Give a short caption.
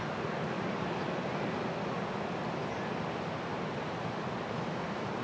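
Steady wash of ocean surf on the beach, with faint distant voices of beachgoers calling out now and then.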